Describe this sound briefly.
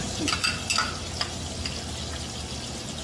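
Smoked herring and spice blend frying in hot oil in a steel pot, sizzling steadily.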